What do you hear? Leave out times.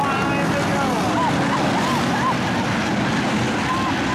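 A pack of hobby stock race cars running at racing speed on a dirt oval, their engines revving up and down throughout as the cars pass and overlap, with voices mixed in underneath.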